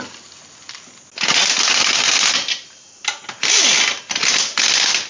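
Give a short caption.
Impact wrench hammering lug nuts onto a wheel hub in several short runs.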